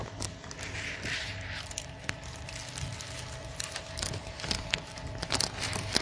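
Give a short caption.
Thin plastic sheeting crinkling and rustling in irregular bursts as it is brushed and handled.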